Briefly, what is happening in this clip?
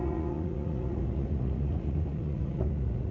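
Honda F20B 2.0-litre DOHC VTEC four-cylinder, heard from inside the car's cabin, revving up under acceleration.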